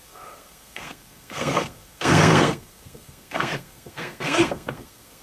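Power drill with a 3/8-inch twist bit boring a hole through a plastic kayak's gunwale, run in several short trigger bursts. The longest and loudest burst comes about two seconds in.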